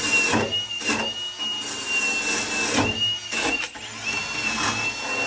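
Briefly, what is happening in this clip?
Cordless power tool spinning a wire wheel against the steel floor pan, stripping it to bare metal to prepare it for welding. A high motor whine holds steady and sags briefly each time the wheel bites, over a harsh scraping with many short hits.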